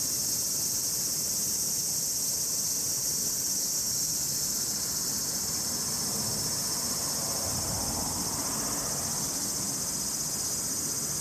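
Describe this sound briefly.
Insects singing in a steady, high-pitched chorus.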